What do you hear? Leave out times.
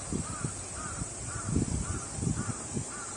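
Steady high-pitched drone of summer insects.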